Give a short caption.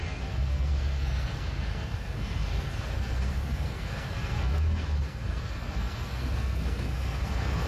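Union Pacific diesel freight train with open coal hopper cars rolling along the track: a steady low locomotive rumble mixed with the noise of wheels on rail.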